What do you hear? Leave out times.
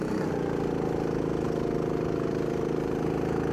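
Go-kart engine heard from onboard, running at steady high revs with its pitch stepping slightly a couple of times.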